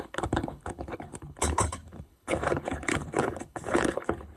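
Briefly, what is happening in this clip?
A foil food pouch crinkling while a long-handled spoon clicks and scrapes against it and a cook pot.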